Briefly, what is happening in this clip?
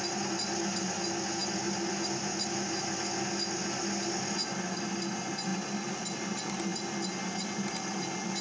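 MetalMaster MML 2870 MV benchtop lathe-mill running at steady speed while turning a steel bar. The motor and gear drive give a steady whine, and the cutter taking a pass adds a hiss.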